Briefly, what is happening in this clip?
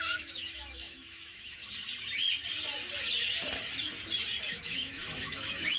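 Budgerigars chattering.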